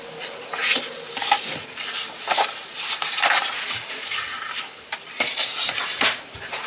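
Cardstock and paper sheets rustling and sliding as they are picked up and handled, in a string of short, irregular strokes with a few light taps.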